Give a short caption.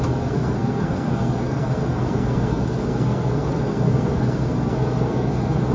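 A moving car's steady road and engine noise, heard from inside the cabin: a continuous low drone with tyre and wind rush.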